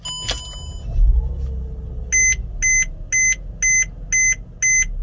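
Mercedes-Benz GLK350 instrument-cluster chimes as the ignition is switched on: a single short chime, a low thump and rumble about a second in, then a warning beep that repeats steadily about twice a second from about two seconds in.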